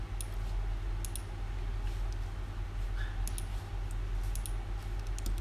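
Computer mouse clicking: about a dozen short sharp clicks, scattered and several in quick pairs, over a steady low electrical hum.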